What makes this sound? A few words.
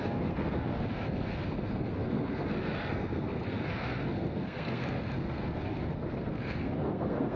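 turboprop aircraft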